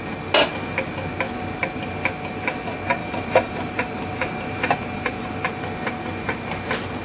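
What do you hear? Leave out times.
Small gamma Stirling engine running on a cup of hot water, its moving parts ticking steadily and evenly as the flywheel turns.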